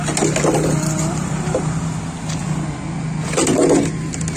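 A steady low engine hum with a few bird chirps over it, and a short loud noisy burst about three and a half seconds in.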